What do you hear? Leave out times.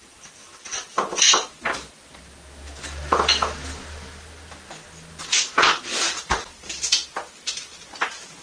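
Short wooden pieces of broom handle knocking and clacking against one another and on a tabletop as they are slid onto a threaded metal rod: scattered, irregular knocks and clicks.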